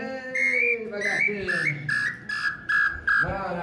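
Nambu (tinamou) hunting call whistle being blown: a run of short whistled notes stepping slightly down in pitch, about three a second, with a man's voice under the first part.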